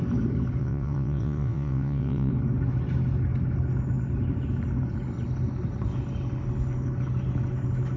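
Outdoor background dominated by a steady low hum, with a thin steady higher tone above it and faint short high chirps in the second half.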